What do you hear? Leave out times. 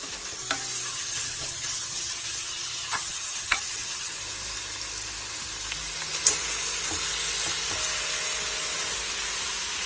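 Sliced onions and whole spices sizzling in oil in an aluminium pot, stirred with a wooden spoon that clicks against the pot now and then.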